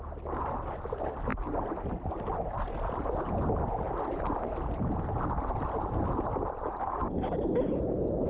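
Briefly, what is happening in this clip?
Rushing sea water and wind on the microphone.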